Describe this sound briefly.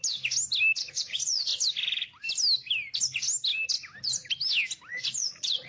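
Black-throated canary (blackthroat) singing a fast, dense, nonstop stream of high twittering, sweeping notes.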